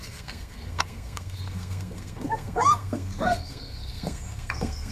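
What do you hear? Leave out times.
Young Alaskan Malamute puppies whimpering with short, high cries.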